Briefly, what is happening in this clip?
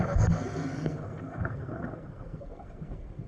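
Scuba diver breathing through a regulator underwater.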